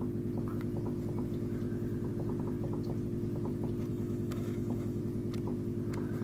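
Aquarium pump humming steadily, with faint small clicks scattered over it.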